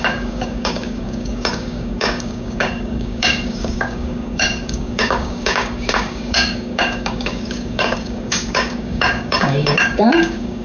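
Wooden spoon scraping and knocking against a bowl as dry lentils are pushed into a pot of broth, making irregular sharp clicks about once or twice a second.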